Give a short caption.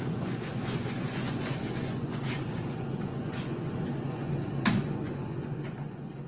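Food-stall kitchen sounds: a steady hum under a bed of handling noise.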